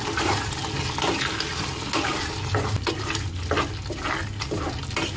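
Spatula stirring boiled chickpeas through thick masala in a nonstick kadai while they fry, with an irregular run of short scrapes and taps against the pan.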